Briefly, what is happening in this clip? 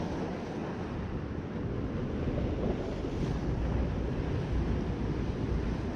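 Ocean surf washing and breaking against a rocky shoreline, a steady rush, with wind buffeting the microphone.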